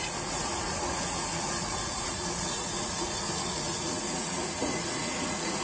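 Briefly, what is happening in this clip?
Sawmill band saw running steadily while planks are fed through it by hand, the blade ripping the wood lengthwise. A loud, even noise with a strong high-pitched hiss over it.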